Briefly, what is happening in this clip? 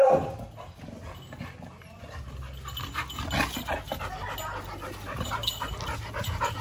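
Labrador retrievers playing.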